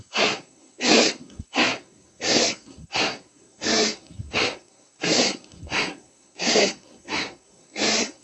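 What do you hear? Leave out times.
A woman's rhythmic, forceful breathing for a kundalini yoga exercise.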